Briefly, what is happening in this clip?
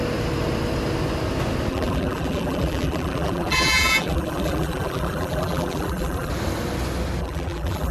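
Heavy-haul truck's diesel engine running steadily.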